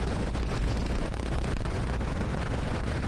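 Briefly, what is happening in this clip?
Small single-engine propeller plane droning loud and distorted inside the cabin, with a steady engine tone.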